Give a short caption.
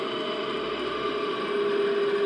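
ESU LokSound decoder playing the DB Class 232 diesel engine sound through an EM1 speaker fitted in the model locomotive's fuel tanks, running steadily as the loco creeps along.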